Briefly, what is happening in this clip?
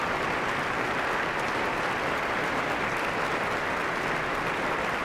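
Steady applause from a large concert audience.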